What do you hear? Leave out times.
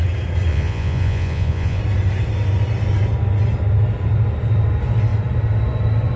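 A train passing.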